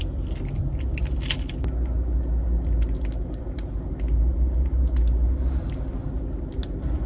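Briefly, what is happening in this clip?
Small metal key-ring and lanyard clasp parts clicking and jangling in the hands while being screwed together, scattered light clicks over a low steady hum.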